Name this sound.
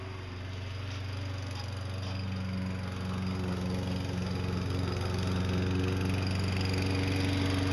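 lawn mower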